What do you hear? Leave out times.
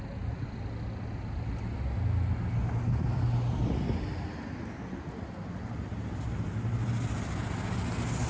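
Road traffic: cars passing close by.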